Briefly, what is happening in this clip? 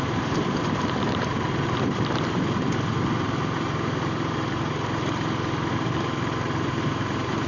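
Golf cart running as it drives along a path and across grass: a steady hum with a faint held whine, broken now and then by short rattles and knocks.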